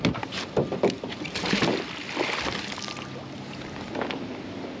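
Knocks and clunks of gear being handled in a small boat. A sharp click comes right at the start, a few more knocks follow in the first two seconds, then a short rustling wash of noise, and one last knock about four seconds in.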